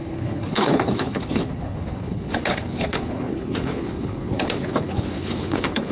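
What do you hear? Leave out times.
Scattered clicks, knocks and rattles of a glass-paned wooden door's lock and latch being worked from outside as the door is forced open.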